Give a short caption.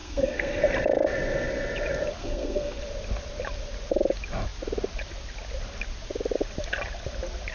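Scuba regulator breathing heard underwater.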